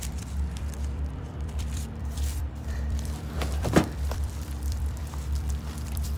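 Light shuffling and small knocks over a steady low rumble, with one sharp knock about four seconds in as the camera is bumped.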